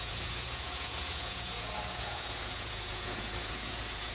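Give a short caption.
Diesel engine of a JCB telehandler running steadily as the machine manoeuvres, a low even rumble with a thin high whine that comes and goes.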